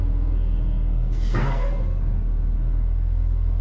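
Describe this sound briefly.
Parking-lot tram's engine running as the tram rolls along.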